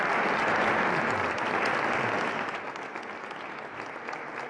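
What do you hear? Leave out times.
Theatre audience applauding at a curtain call, a steady dense clapping.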